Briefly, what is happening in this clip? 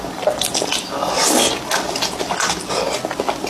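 Close-miked eating of soft fish in sauce.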